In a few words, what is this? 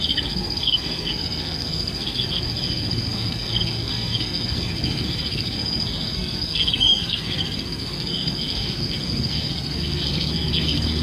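insects and birds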